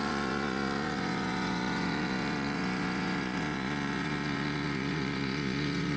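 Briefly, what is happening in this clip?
Vintage tractor engines running with a rough, pulsing sound.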